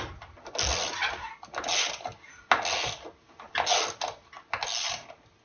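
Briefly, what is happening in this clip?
Ratchet socket wrench tightening a counterweight bolt.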